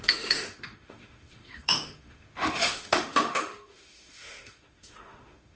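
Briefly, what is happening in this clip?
Metal spoons clinking and scraping against bowls during a meal.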